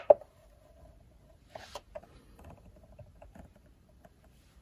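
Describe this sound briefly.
Keys on an SMC4-4-16A16B CNC motion controller clicking as its menus are stepped through: a few sharp double clicks, press and release.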